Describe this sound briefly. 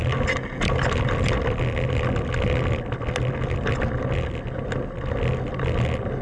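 Mountain bike ridden fast down a dirt forest trail, heard from an on-bike or helmet action camera: heavy wind buffeting on the microphone and tyres rolling over dirt, with a steady hum underneath and frequent rattles and knocks as it hits bumps.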